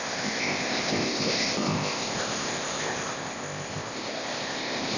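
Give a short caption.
Sea surf washing on a rocky shore, a steady hiss of water that swells and eases gently, with wind blowing across the microphone.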